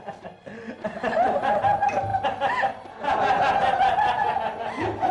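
Several people laughing and snickering in short bursts of giggles, with a brief lull about a second in and another near three seconds.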